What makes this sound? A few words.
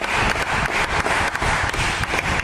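applause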